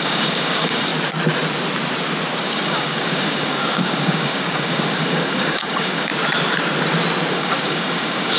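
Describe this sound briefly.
Scattered sharp clicks and a short rustle from a baitcasting rod and reel being worked among dry reeds, over a steady background hiss.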